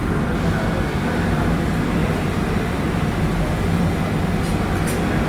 Leytonstone Underground Station, London. - Leytonstone Underground Station Platform.
Leytonstone underground station platform. Trains coming and going, station announcements, a regular bleep from the PA system and passing passengers.
London, UK